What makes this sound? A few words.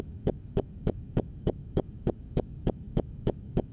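ticking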